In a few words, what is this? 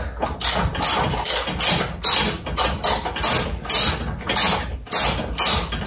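ratchet wrench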